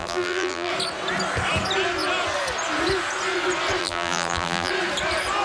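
A basketball being dribbled on a hardwood court, with sneakers squeaking as players move during live play. A steady arena crowd hum runs underneath.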